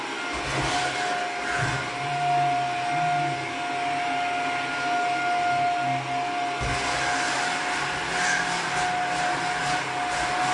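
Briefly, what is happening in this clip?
Vacuum cleaner running steadily with a constant high whine.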